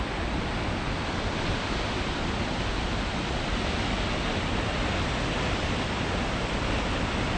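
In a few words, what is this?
river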